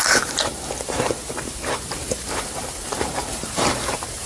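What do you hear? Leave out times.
Close-miked biting and chewing of crisp raw fruit for rujak: wet crunching and mouth sounds, with a few sharper, louder crunches.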